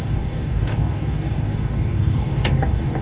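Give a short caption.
Heavy truck driving, heard from inside the cab: a steady low drone of the diesel engine and road noise.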